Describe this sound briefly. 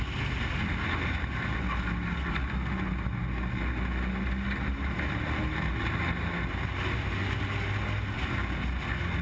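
Street stock race car engine running hard at race pace, heard from a camera mounted on the car, climbing in pitch again and again as it accelerates, with other race cars running close around it.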